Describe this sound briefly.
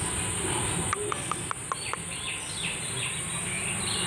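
A steady high insect drone with faint bird chirps runs under the whole stretch.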